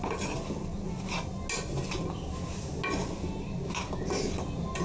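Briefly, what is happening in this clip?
A metal spoon stirring chopped raw mango pieces with turmeric and salt in a large non-stick pot, with irregular clinks and scrapes against the pot as the pieces are tossed.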